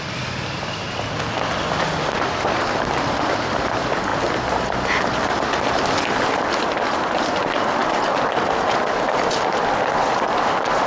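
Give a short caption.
Running footsteps on a city pavement over steady street traffic noise.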